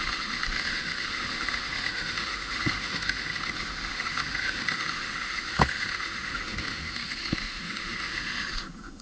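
Spinning reel cranked steadily to retrieve a crankbait, its gears whirring without a break, with one sharp click about two-thirds of the way through. The whir stops abruptly shortly before the end.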